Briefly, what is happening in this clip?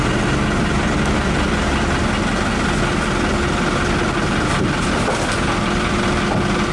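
Mini excavator's diesel engine running while it works the ditch.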